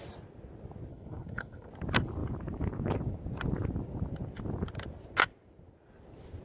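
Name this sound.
rifle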